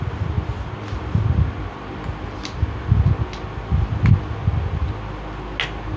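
Small clicks and knocks of felt-tip marker pens being handled and set down against a whiteboard, with soft low bumps between them; the sharpest click comes near the end.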